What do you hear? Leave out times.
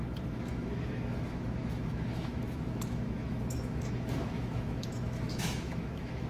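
Steady hum of commercial kitchen equipment.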